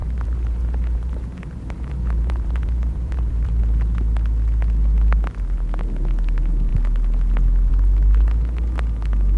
Weißwasser, Germany - Distant mine work in the hardening rain
Rainy grey misty weather at dusk. But during this recording a small touch of magic – the sun suddenly appeared as small disc of misty orange in the gloom. Strangely uplifting and very atmospheric in the spattering rain.
Weißwasser/Oberlausitz, Germany, 18 October, 17:47